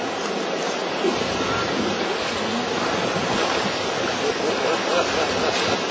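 Steady rushing of whitewater river rapids around a raft.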